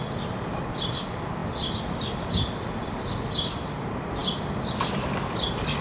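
Mallard drake taking off from the water with a burst of wingbeats and splashing about four and a half seconds in. Short, high chirps from a small bird repeat every half second or so.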